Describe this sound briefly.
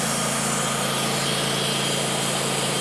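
Wood-Mizer LT15 Wide portable bandsaw sawmill cutting through a maple log, its engine running steadily under load as the blade saws off a board.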